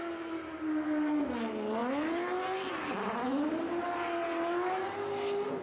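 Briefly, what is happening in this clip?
Drift car's engine held at high revs while its rear tyres spin and squeal through the slides. The revs dip and climb back several times as the throttle is worked.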